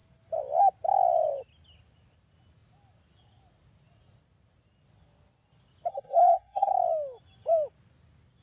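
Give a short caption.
Spotted dove cooing.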